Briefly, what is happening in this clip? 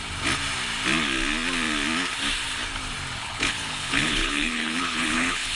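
Honda CRF450 motocross bike's single-cylinder four-stroke engine revving hard and backing off again and again as it is ridden flat out around a dirt track. Its pitch climbs and drops with each burst of throttle, heard from the rider's helmet camera.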